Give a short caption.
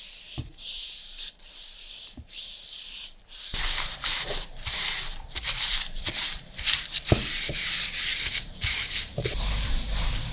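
Gloved hands rubbing and wiping the metal parts of a Carcano rifle: stretches of hissy scrubbing with a cloth, paper towel and small pad, broken by many small clicks and knocks as parts are handled.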